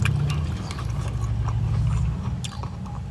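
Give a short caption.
Close-up chewing of a mouthful of toasted sandwich: soft, wet mouth clicks and smacks over a low, steady hum.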